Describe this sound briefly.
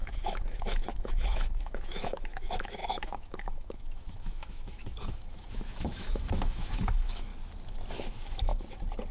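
Weimaraner bitch in the pushing stage of labour, with the amniotic sac showing, licking at her rear and shifting on the bedding: irregular wet licking and smacking sounds with rustling.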